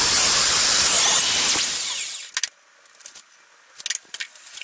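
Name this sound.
table saw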